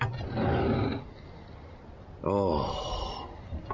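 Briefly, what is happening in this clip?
Cast-iron double pie iron being shut and its handles secured: a quick run of metal clinks and clanks, a few more knocks.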